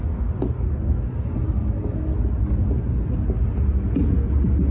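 A few short, sharp clicks of plastic trim clips and hand tools being worked on a car's cowl panel, the loudest about four seconds in, over a steady low rumble.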